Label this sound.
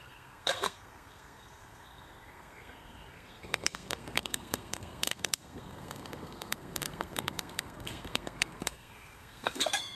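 campfire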